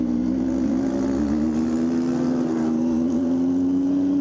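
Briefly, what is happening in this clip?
Motorcycle engine and exhaust under way at steady revs.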